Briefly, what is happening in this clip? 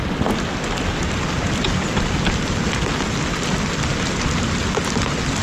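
Steady rain falling, with a few scattered sharp knocks from a hoe chopping into wet soil as a trench is dug.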